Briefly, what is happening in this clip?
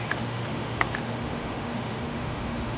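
Steady high-pitched insect chorus, typical of crickets, over a faint low hum.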